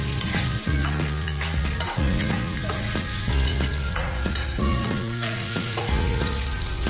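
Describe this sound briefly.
Carrots and green beans sizzling in hot oil in a wok, stirred with a metal spatula that scrapes and taps the pan.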